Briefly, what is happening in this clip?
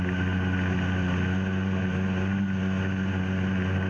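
A 1996 Sea-Doo GSX personal watercraft's two-stroke engine running at steady high throttle under way, its drone holding an even pitch, over the rush of water spray.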